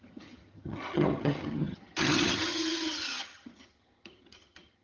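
Power drill running a bolt for about a second, its motor pitch rising and then falling away as it stops. Before it come a few knocks and clicks of tools and metal parts being handled.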